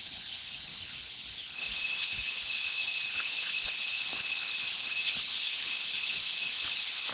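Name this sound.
insects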